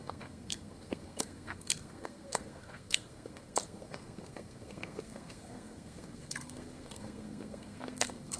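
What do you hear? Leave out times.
A person biting and chewing spicy buffalo chicken wings: irregular sharp crunches and smacks of the mouth, some louder than others, scattered throughout.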